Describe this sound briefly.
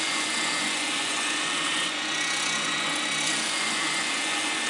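Triton oscillating spindle sander running steadily.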